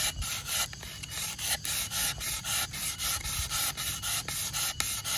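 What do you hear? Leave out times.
Bamboo fire saw: a bamboo blade sawn rapidly back and forth across a notched bamboo tube, a dry rasping rub that grows louder and denser, working up friction heat for an ember.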